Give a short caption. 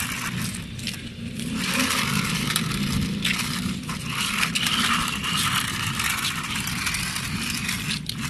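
Remote-control toy sports car driving over gritty concrete.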